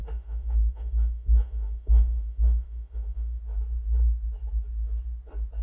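Handwriting close to the microphone: a pen or pencil scratching out quick, irregular strokes, several a second, over a steady low rumble, as math problems are written out.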